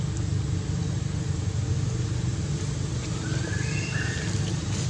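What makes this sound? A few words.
engine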